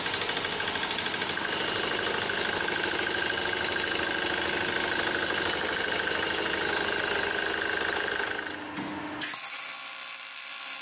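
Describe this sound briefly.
A milling machine's end mill cutting a slot through a metal tube clamped in a vise.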